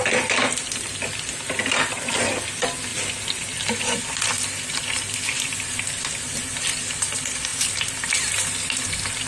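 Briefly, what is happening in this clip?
Chicken pieces sizzling in hot oil in a non-stick frying pan, with a wooden spatula scraping and knocking against the pan as the pieces are turned.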